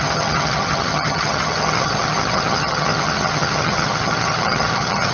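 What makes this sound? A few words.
diesel engine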